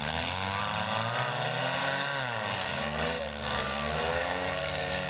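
Several demolition derby compact cars' engines revving up and down over one another. There is a sharp knock just after the start.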